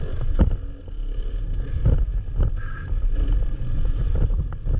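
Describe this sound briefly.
Enduro motorcycle engine revving and falling with the throttle, cut back briefly a few times, over a rattle of knocks from the bike on a rough dirt trail.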